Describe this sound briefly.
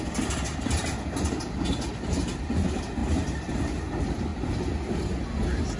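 A slow-moving freight train of autorack and tank cars passes close by: a steady rumble of steel wheels on rail.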